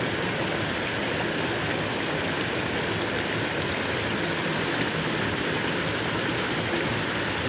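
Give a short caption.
Floodwater rushing steadily over a small dam and down a creek, a loud even rush of water.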